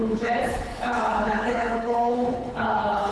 Pasteurova, Ústí nad Labem-Ústí nad Labem-město, Česko - Lecture History of Photograph No.1
Lecture. History of photograph_ No.1 Room 420
2 October 2017, 14:00